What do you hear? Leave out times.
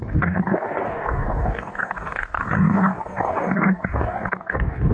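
Muffled underwater sound of river water rushing and gurgling, with many irregular knocks and thumps.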